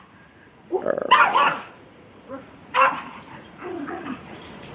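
Dogs play-fighting: a quick run of barks about a second in, a single bark around three seconds, then quieter low sounds.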